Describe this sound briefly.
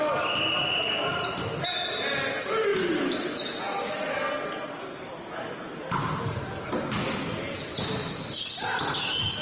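Indoor volleyball play: players shouting to one another and the ball being struck and bouncing in sharp smacks, all echoing in a large gymnasium.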